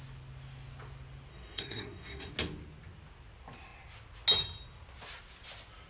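Metal clicks and clanks from a lathe's three-jaw chuck being worked with its steel chuck key, with one loud clank that rings briefly about two-thirds of the way through. A low steady hum stops just before the louder clicks.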